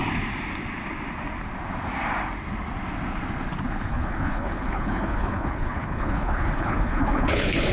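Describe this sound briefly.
Skis of a ski trikke sliding and scraping over icy, hard-packed snow on a downhill run, with wind rushing over the camera microphone.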